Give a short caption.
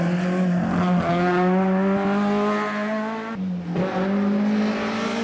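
Peugeot 106 S16's 1.6-litre sixteen-valve four-cylinder engine running hard at high revs, its pitch climbing under acceleration and dropping at gear changes and on lifting for bends, again and again.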